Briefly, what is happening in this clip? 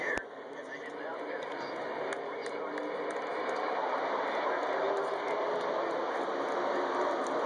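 A pack of NASCAR Nationwide Series stock cars with V8 engines running at racing speed.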